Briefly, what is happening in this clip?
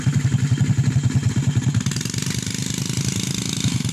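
Brush cutter running steadily at high revs while clearing grass and undergrowth, a constant hissing whine.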